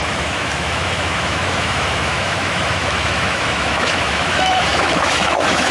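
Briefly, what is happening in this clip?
Shallow creek water running over stones, with scattered splashes.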